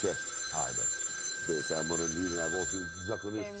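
Desk telephone bell ringing: one long ring that starts suddenly and lasts nearly four seconds, with voices talking over it.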